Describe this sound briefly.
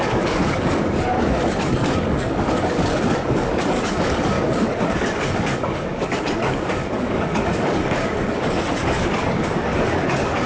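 Heritage railway train running along the track.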